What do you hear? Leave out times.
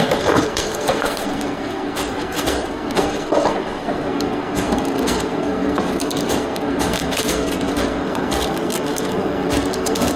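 Paper lids being peeled off instant-noodle cups and plastic seasoning packets handled, making scattered clicks, crinkles and taps over a steady hum.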